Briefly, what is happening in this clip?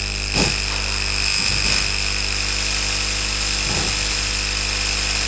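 Steady electrical mains hum with a faint high whine, broken by a handful of short scratchy strokes of a marker drawing lines on a whiteboard.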